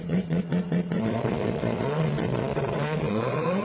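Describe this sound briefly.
Two drag racing cars' engines: a fast, even popping while held on the line.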